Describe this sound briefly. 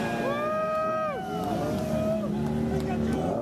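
Several sport motorcycle engines revving over and over, their pitch sweeping up and falling back, often overlapping, with voices in the crowd underneath.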